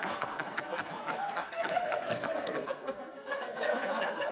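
Studio audience laughing at a joke, a dense, sustained crowd laugh.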